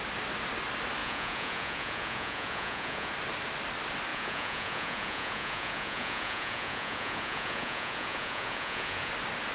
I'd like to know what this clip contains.
Soundscapes > Nature
Rain falling in an urban environment with faint traffic noise in the background.
urban, city, weather, wet, traffic, street, ambience, rain